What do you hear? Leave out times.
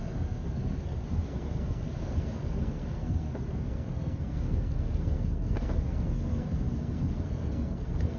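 Heavy typhoon rain on a car driving on a waterlogged road: a steady wash of rain and wet-road noise over a deep rumble.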